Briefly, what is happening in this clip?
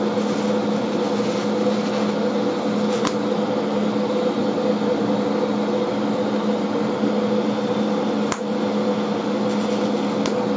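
Steady hum of a running welding machine.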